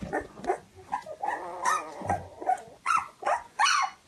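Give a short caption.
Two-week-old puppies whimpering and squealing in quick strings of short, high-pitched cries, in three bouts with pauses between.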